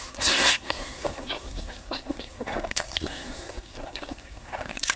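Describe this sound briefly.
Close-miked eating: a person chewing and biting into crunchy food.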